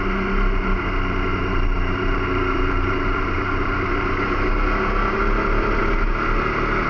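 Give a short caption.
Stock-exhausted Triumph Daytona 675 inline three-cylinder engine heard from onboard at track speed.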